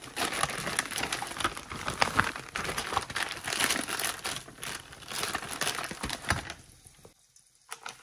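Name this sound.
frying pan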